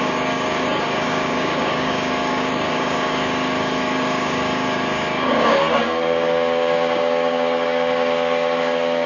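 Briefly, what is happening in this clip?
Small airbrush compressor running with a steady hum, under the hiss of air spraying from the airbrush.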